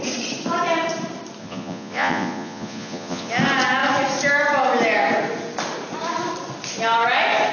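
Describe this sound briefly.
Hoofbeats of a horse cantering on soft arena footing, under a person's voice calling out in several stretches, which is the loudest sound.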